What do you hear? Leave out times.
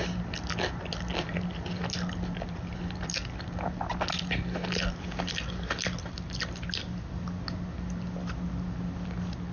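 Close-up mouth sounds of a person chewing sushi.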